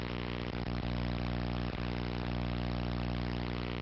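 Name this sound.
drone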